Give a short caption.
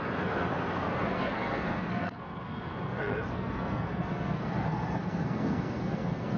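Loud, steady din inside a large echoing hall: crowd chatter mixed with the rumble of a steel roller coaster train running on its track.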